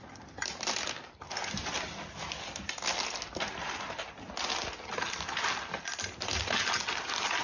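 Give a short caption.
Dry dog kibble rattling and clinking against stainless steel dog bowls in many irregular small clicks, with an Alaskan malamute eating the kibble from the bowl and off a wooden floor.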